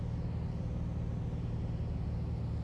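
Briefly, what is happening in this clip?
Steady drone of an airplane's engines and propellers heard inside the cabin, a loud low hum with rushing air noise over it.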